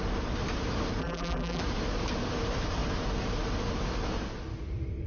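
Steady flight-deck noise of an Embraer E190 in flight: a loud, even rush of airflow and engine noise with a low hum. Near the end the hiss drops away abruptly, leaving mostly a low rumble.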